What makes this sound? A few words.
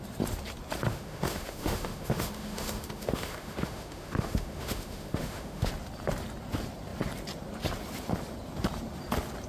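footsteps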